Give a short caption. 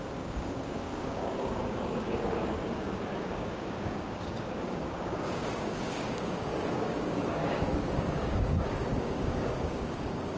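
Steady outdoor waterside noise: wind on the microphone over the wash of water.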